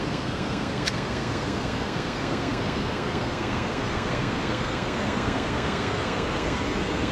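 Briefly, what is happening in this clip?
Steady rush of water pouring from the dam's spillway gate into the tailwater, an even constant noise.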